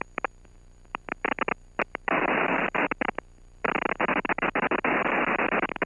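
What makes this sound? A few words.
radio static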